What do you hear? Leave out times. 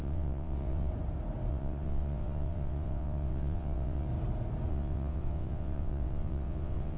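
Steady road noise of a car driving on the highway: an even low rumble with a faint steady hum over it.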